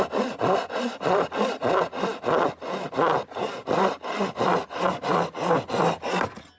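Double-edged Japanese pull saw, on its crosscut teeth, cutting through a strip of cocobolo by hand, about three quick strokes a second. The strokes stop about six and a half seconds in as the piece is sawn through.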